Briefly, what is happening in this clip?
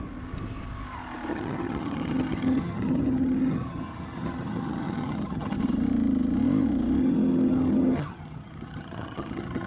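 Dirt bike engine running along a rough trail at low speed.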